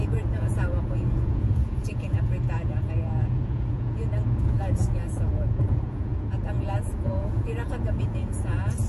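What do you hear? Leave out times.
Steady low road rumble inside a moving car's cabin, from the tyres and engine while driving.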